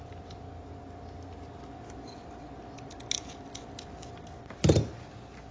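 Hands handling wires and small electrical parts on a wooden board: a few light clicks, then one louder knock about four and a half seconds in, over a faint steady hum.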